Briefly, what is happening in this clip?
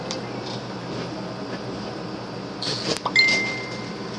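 Handling noise of a toddler playing with toys: scattered clicks, knocks and rustles.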